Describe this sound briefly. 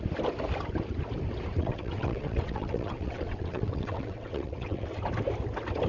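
Wind buffeting the microphone, with a low rumble, over water slapping and splashing irregularly against the hull of a small Shellback sailing dinghy under way on choppy water.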